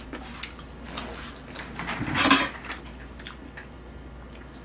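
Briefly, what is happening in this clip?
Metal pan and utensils being handled on a table.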